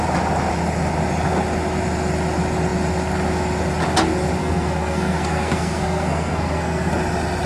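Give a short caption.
Tata Hitachi crawler excavator's diesel engine running steadily under digging load, a low hum with a steady tone over it, as the bucket works into rock and soil.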